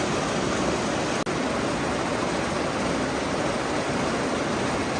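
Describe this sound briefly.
Jacquard label looms running, giving off a steady, dense mechanical noise as they weave strips of woven labels.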